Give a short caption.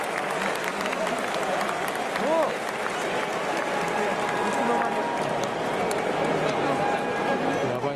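Football stadium crowd: a steady din of many voices talking, with scattered clapping.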